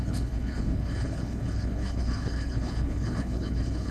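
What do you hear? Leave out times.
Light scraping and rubbing as a Coleman Exponent 442 single-burner stove is turned by hand on a wooden desktop, its metal fold-out legs sliding on the wood, over a steady low hum.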